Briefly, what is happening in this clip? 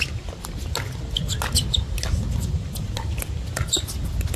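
Pickleball rally: a string of sharp pops at irregular intervals as paddles strike the plastic ball and it bounces on the hard court, over wind rumbling on the microphone.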